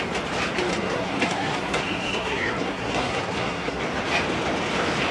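GE C44-9W (Dash 9) diesel-electric locomotives running as a loaded grain train moves slowly, with a steady mix of engine and wheel-on-rail noise.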